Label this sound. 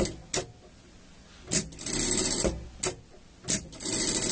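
sewing machine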